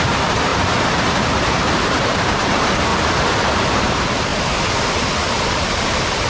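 Mountain stream rushing over boulders and small cascades in a rocky gorge: a steady, even rush of water.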